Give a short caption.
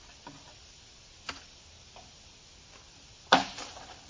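A few scattered clicks and knocks.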